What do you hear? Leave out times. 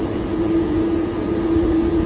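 Siemens Desiro ET425M electric multiple unit standing at the platform, its onboard equipment giving a steady hum with a constant mid-pitched tone over a low rumble.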